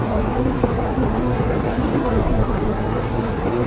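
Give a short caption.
Steady mechanical drone: a few held humming tones under an even rushing noise, unchanging throughout.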